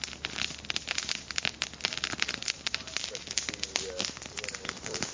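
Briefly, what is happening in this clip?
Wood bonfire crackling, a dense, irregular run of sharp snaps and pops.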